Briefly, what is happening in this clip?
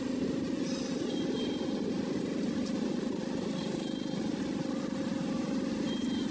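Steady low outdoor drone.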